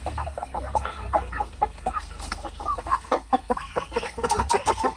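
Burmese gamefowl clucking rapidly and continuously while a bird is grabbed by hand from a wire cage, with a few sharp clicks about four and a half seconds in.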